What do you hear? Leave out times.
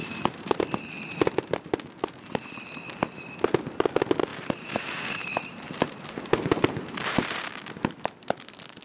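Dominator Air Aid fireworks firing from several ground positions at once.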